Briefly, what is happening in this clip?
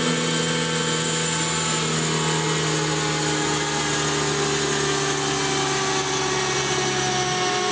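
Noble M400's turbocharged engine running under load on a chassis dynamometer at steady, moderate revs.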